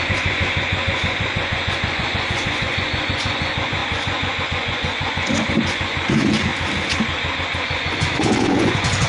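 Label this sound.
engine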